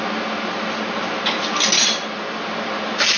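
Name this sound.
welder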